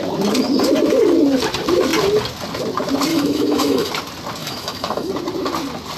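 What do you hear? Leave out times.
A flock of domestic pigeons, Turkish başka breeds, cooing steadily with many overlapping low calls.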